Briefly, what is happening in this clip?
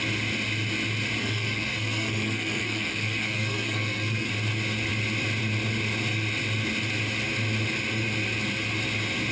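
Motorboat running at speed: a steady low engine drone mixed with the rush of churning wake water.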